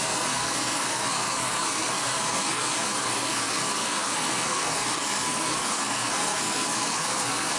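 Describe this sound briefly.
Bosch WAB28220 washing machine taking in water.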